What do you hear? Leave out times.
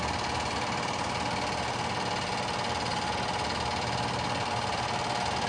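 Film projector running, a steady mechanical whir with a constant hum in it.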